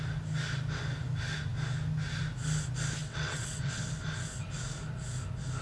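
A man breathing fast and hard, short noisy breaths about three a second: hyperventilating in a panic attack. A steady low hum runs underneath.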